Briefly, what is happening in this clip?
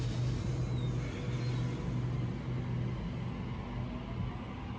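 Double-deck electric suburban train pulling out from the platform.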